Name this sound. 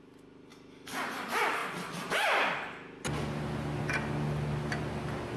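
power ratchet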